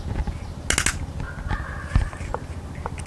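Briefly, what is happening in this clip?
Sharp plastic clicks from a Bosch JS470EB jigsaw's orbital-action selector and blower switch being worked by hand.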